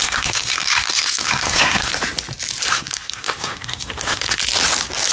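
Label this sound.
booster pack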